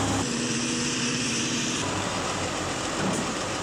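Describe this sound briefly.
Diesel engines of heavy farm machinery at a maize silage harvest, running under load: a wheel loader on the silage clamp, a tractor with a silage trailer and a forage harvester. The engine note changes abruptly several times as the shots change.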